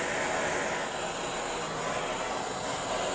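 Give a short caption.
Handheld canister gas torch burning with a steady hiss, its flame heating a copper pipe joint on an AC compressor for brazing.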